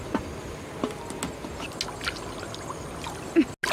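Hands sloshing and splashing water while washing squid in a metal bowl, with scattered short wet clicks and small splashes, and a denser burst of splashing near the end.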